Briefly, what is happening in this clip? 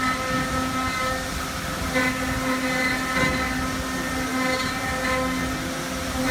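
Woodmaster four-head CNC oval mortising machine running, its spindle motors giving a steady hum.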